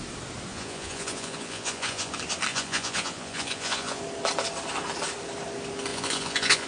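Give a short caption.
Scissors cutting a strip from a Badge Magic paper-backed fabric adhesive sheet.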